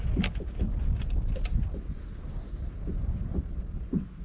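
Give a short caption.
Wind rumbling on the microphone.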